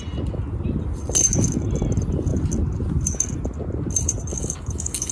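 Cat wand toy with feathers jingling in short metallic bursts as it is shaken over the cats.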